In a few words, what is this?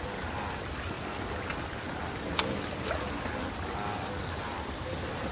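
wildebeest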